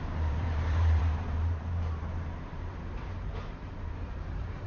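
An engine running with a steady low rumble under a rushing noise. It swells about a second in and the rumble eases after a little over two and a half seconds.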